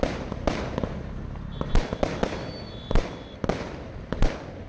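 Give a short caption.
Aerial fireworks fired from the ground, going off one after another.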